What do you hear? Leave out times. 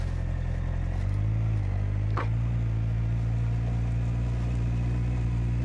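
Honda CB650R's inline-four engine running at low, steady revs as the motorcycle climbs a steep grade slowly.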